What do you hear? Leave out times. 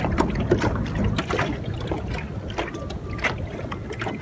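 Small water splashes and slaps against a boat's hull, with a low steady hum underneath.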